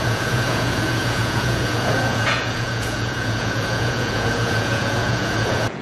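Steady mechanical drone, a low hum with a constant high whine over it, that cuts off abruptly near the end and gives way to fainter wind noise.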